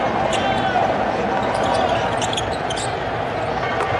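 Basketball arena crowd noise during live play, with a ball bouncing on the hardwood court and brief sneaker squeaks.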